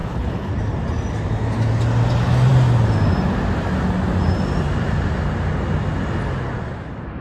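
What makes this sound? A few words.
car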